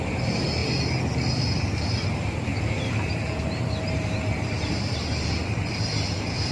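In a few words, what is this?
insects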